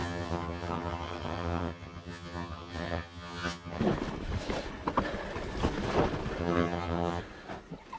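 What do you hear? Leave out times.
Mountain bike clattering and rattling over a rough, rocky singletrack, with irregular knocks and a steady rushing noise.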